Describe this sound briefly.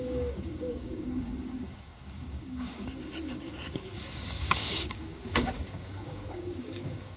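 Domestic pigeons cooing: low, wavering coos, repeated.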